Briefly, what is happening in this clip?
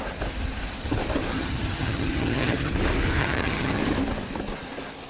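Mountain bike rolling over a rough, rocky gravel trail: the tyres run over loose stones and the bike rattles, with scattered small knocks.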